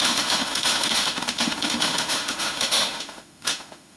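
Typewriter keys striking in a quick, irregular run that stops about three seconds in, followed by one last single strike.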